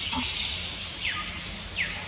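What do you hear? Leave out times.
Insects droning steadily on two even high pitches.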